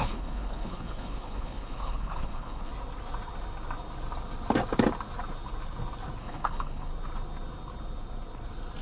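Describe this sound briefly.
Steady low rumble of a car heard from inside the cabin, with a few sharp clicks or knocks.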